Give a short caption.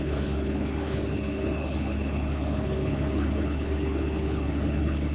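Diesel engines of asphalt road-surfacing machines, a paver and a small twin-drum roller, running steadily at a constant pitch.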